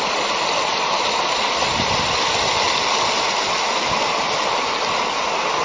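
Creek water running steadily over rocks and small riffles.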